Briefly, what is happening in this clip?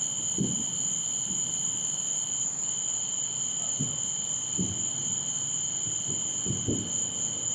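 Crickets chirring in two steady high tones.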